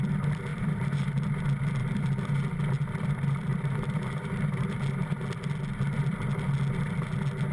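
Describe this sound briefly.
DN iceboat sailing fast: a loud, steady rush of strong wind over the deck-mounted microphone mixed with the low rumble of its steel runners on the ice.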